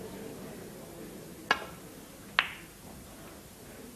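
Snooker break-off: the cue tip strikes the cue ball with a sharp click, and under a second later the cue ball clips the pack of reds with a second, ringing click.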